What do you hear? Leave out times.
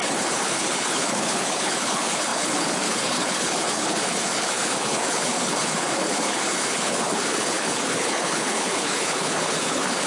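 Steady machinery noise of a snack food production line running: a continuous even din with a few faint clicks.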